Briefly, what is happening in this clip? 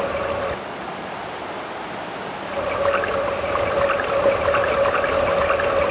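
Shallow river water running steadily, a gurgling stream sound.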